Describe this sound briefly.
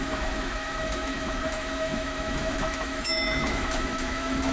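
Tama Monorail train running, its drive whining in several tones over a low rumble.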